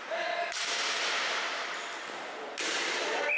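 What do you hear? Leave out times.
Ball hockey in a gym hall: repeated sharp clacks of plastic sticks and a plastic ball hitting the floor and a goalie's pads, echoing in the hall, with players' voices over them.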